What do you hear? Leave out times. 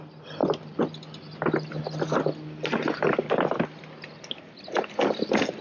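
Irregular knocks and clatter of a mountain bike being moved over loose river rocks, with stones shifting and crunching underfoot.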